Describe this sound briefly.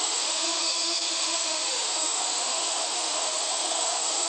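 1000Kv brushless motors of a homemade quadcopter, driven by BLHeli ESCs, running as a steady high whine, their pitch rising and falling several times as the throttle is worked.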